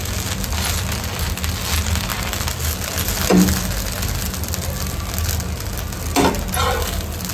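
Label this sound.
frying dosa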